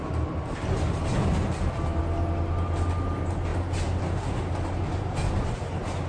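Inside a moving city bus: a steady low engine drone and road rumble, with scattered light clicks and rattles.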